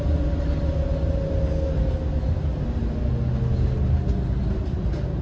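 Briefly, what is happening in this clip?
Scania K230UB city bus's five-cylinder diesel running under way.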